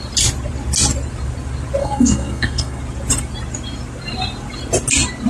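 Mukbang eating sounds while hand-eating rice and crispy mushroom chips off a banana leaf: a handful of short, sharp crackles and clicks a second or so apart, the loudest about four and a half seconds in.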